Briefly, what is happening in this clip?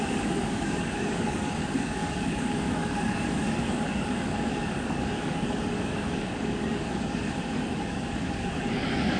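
Boeing 787-9's Rolls-Royce Trent 1000 jet engines running at low thrust with a steady whine as the airliner taxis.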